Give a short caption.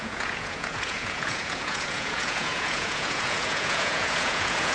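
Crowd applauding, swelling steadily louder.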